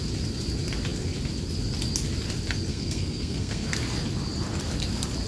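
Outdoor forest ambience: an insect sings one steady high note throughout, over a low, uneven rumble of someone walking. Scattered sharp ticks are heard now and then.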